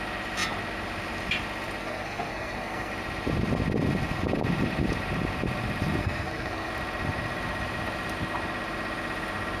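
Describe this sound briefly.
A diesel engine running steadily at idle, with scattered sharp metallic clanks and squeaks as a railway carriage's wheels roll slowly along steel ramp rails off a low-loader trailer.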